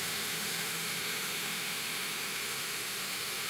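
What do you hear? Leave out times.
Paper four-cylinder radial air engine model with a paper turbocharger, running on air: a loud rushing hiss over a steady buzzing hum.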